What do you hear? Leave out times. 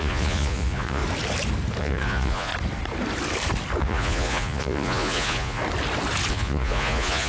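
Floodwater sloshing and splashing as a person wades through it shin-deep, with wind buffeting the microphone and a few sharp clicks.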